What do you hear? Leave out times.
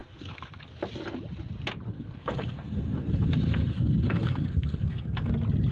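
Wind buffeting the microphone, with water splashing and scattered sharp knocks as a wet fishing net is hauled over the side into an outrigger boat.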